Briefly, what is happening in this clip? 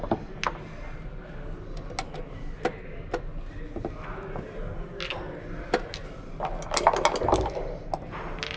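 Backgammon being played: an irregular run of sharp clicks and clacks as plastic checkers are picked up and set down on the board and dice are thrown from a cup.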